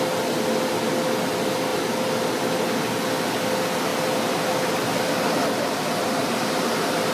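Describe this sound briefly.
A standing train's on-board ventilation and electrical equipment running: a steady rushing hum with a constant mid-pitched whine.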